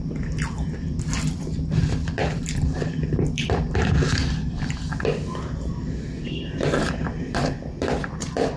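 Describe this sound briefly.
Close-up eating sounds: a utensil scraping and tapping against a plastic food container, with chewing in between, heard as irregular sharp clicks and taps.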